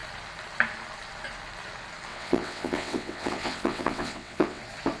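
Wooden spatula scraping and stirring a thick spice-and-coconut-milk paste in a non-stick frying pan, with the paste frying gently underneath. There is a single click a little under a second in, then from about halfway the spatula makes quick, uneven strokes across the pan bottom, scraping so the paste does not catch.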